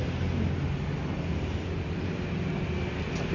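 Steady low hum and rumble of background noise, with a voice beginning near the end.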